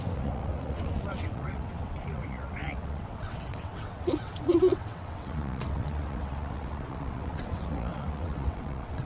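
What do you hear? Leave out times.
Steady low outdoor background noise.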